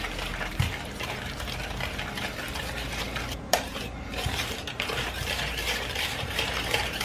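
Wire whisk beating runny cookie batter in a ceramic bowl: steady, rapid wet stirring with the wires scraping the bowl, and one sharper click of the whisk against the bowl about three and a half seconds in.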